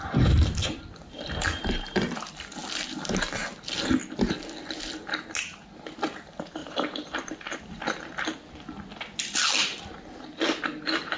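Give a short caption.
Close-miked chewing and wet mouth sounds of someone eating rice and pork innards curry by hand, with many small smacks and clicks.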